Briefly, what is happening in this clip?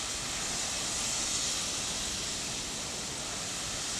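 Hopper wagons of a ballast train dumping crushed-stone ballast onto the track as they roll past: a steady rushing hiss of pouring stone over a low rumble from the train.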